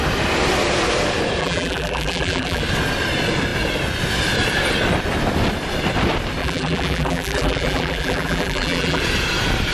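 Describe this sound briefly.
EP1M electric locomotive and its passenger coaches passing at speed, the wheels rolling and clattering over the rail joints.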